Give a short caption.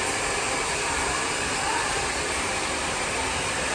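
Electric beard trimmer running steadily as it is worked through a beard, under a constant airy hiss.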